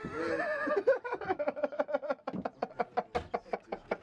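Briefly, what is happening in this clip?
A man's voice letting out a loud, held, foghorn-like honk.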